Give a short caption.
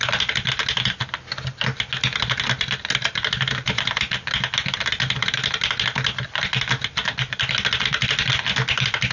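Continuous typing on an LZ-CLS mechanical keyboard with lubed Cherry MX Vintage Black linear switches, KBDLAB 60 g springs and an aluminium half plate. It is a dense run of keystrokes with a couple of brief pauses.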